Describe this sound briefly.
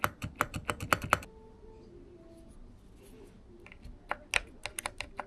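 Typing on a Hansung GK868B electro-capacitive (Topre-style) keyboard: scattered keystrokes.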